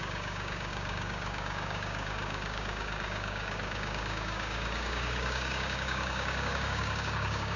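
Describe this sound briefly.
Massey Ferguson 40 tractor's engine running steadily.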